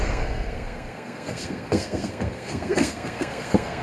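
Boxing-ring ambience: a steady background hiss with a few short thuds from the fighters, about two, three and nearly four seconds in.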